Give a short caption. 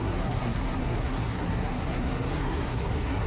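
Steady rumbling noise of a passenger ferry under way, even and unbroken.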